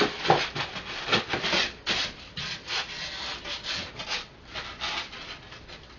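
Foam packing sheets scraping and rubbing against the inside of a cardboard box as they are pulled out: a run of irregular scratchy rustles that thins out toward the end.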